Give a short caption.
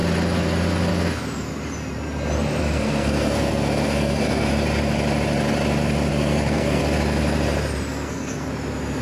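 International 9900i truck's diesel engine heard from inside the cab while driving. The engine note repeatedly drops and climbs again as the driver works through the gears.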